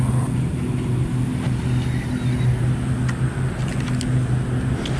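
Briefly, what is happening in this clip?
A motor runs with a steady low hum throughout, and a few sharp clicks sound over it.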